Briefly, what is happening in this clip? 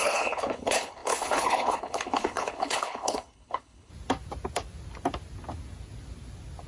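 Toy ambulances handled over a cardboard box, with clicks, taps and plastic rustling.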